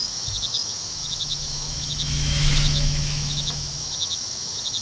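Crickets chirping, short clusters of pulses repeating about every two-thirds of a second over a steady high drone. A low hum swells and fades about halfway through.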